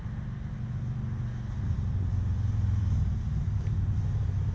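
Low, steady rumble of wheels rolling over skate-park concrete, with a low hum under it, growing louder about one and a half seconds in.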